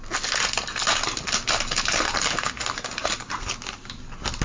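A Tim Hortons hockey card pack's foil wrapper being torn open and crinkled by hand: a dense crackling for about three seconds that tapers off near the end.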